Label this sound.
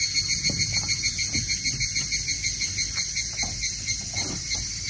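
insect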